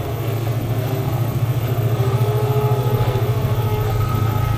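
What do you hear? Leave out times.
Electric hub-motor wheel spinning under power from a supercapacitor bank.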